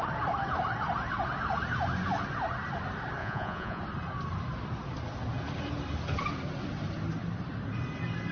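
Emergency vehicle sirens: one in a fast yelp, about four sweeps a second, another in a slow rising and falling wail, both fading out about halfway through, over a low rumble of traffic. A single sharp crack sounds about two-thirds of the way in, and a steady high tone comes in near the end.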